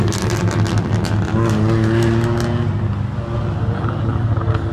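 Race car engines running on a short oval track: a steady, loud drone, with one engine's note standing out for about a second near the middle.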